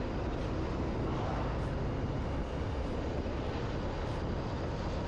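Moving vehicle on the road: a steady, loud, deep rumble of engine and road noise.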